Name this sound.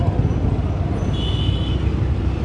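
vehicle horn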